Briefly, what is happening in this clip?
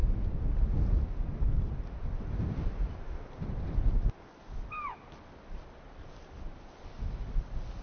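Wind buffeting the microphone in gusts as a loud low rumble.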